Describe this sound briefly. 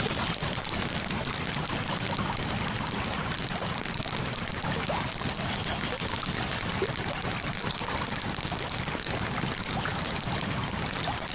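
Bonfire crackling with frequent small pops, over a steady rush of flowing river water.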